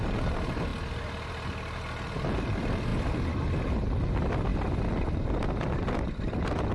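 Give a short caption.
Massey Ferguson tractor's diesel engine working hard under load as it hauls a heavily overloaded trolley up a sandy slope.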